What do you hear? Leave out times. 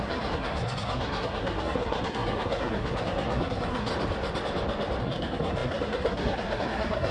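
Narrow-gauge train rolling along the track: a steady, unbroken noise of wheels on rails.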